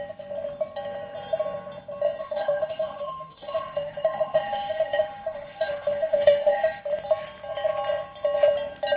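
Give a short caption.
Cow's neck bell clanking over and over at an uneven pace as the animal moves, each strike ringing at the same bright pitch.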